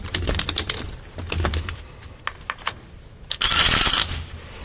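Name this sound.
impact wrench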